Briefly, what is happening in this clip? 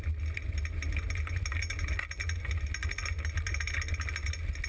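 Dryland dog rig rolling fast along a gravel road behind a husky team: a steady low rumble of wheels on gravel and wind on the microphone, with the rig's frame rattling.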